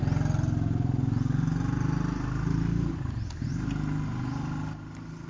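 A small engine running, a steady low pulsing note that shifts in pitch about two and a half to three and a half seconds in and drops away about four and a half seconds in.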